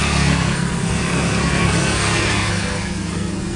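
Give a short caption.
A motor vehicle passing by.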